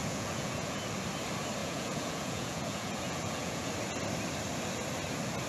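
Ocean surf breaking on the beach, a steady rush without pauses, mixed with wind.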